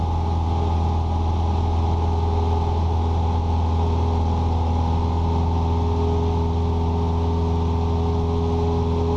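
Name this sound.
airplane engine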